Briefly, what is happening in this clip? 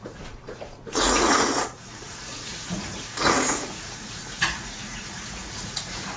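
A person slurping noodles off a plate with chopsticks.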